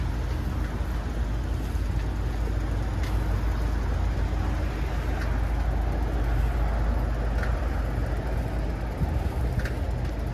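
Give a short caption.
Road traffic running steadily.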